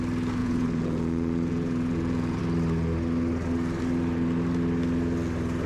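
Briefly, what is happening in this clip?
Petrol engine of a walk-behind rotary lawn mower running steadily, its pitch sagging briefly a couple of times.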